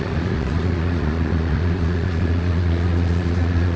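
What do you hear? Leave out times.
Steady low mechanical hum aboard a docked ship, with faint voices murmuring in the background.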